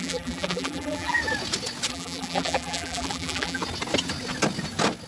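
Clicks and knocks of a microwave oven and tools being handled on a bench, with one loud thump a little over four and a half seconds in as the oven is shifted. Birds call faintly in the background.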